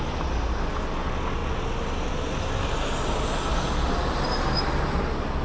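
Steady road noise of a car travelling at expressway speed: tyre hiss over a deep, even rumble.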